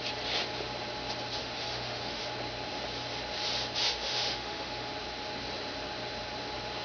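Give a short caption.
Steady electrical hum and hiss of room tone.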